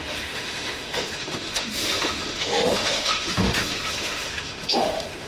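A man's long fart, spluttering in several separate bursts over a steady hiss.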